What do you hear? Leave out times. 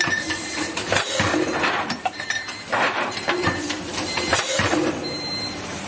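Lids being put onto glass jars: repeated, irregular clinks and knocks of lid on glass over a steady hiss.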